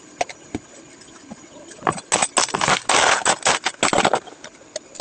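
Ice cubes clattering and a plastic bag crinkling as ice is shaken out of the bag into plastic cups. It starts with a few scattered clicks, turns into a dense, rapid clatter from about two seconds in, pauses briefly, then resumes near the end.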